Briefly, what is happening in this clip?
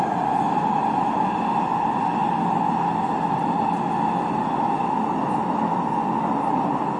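Metro train running, heard from inside the carriage: a steady, continuous running noise with a whine whose tones drift slowly up and down in pitch.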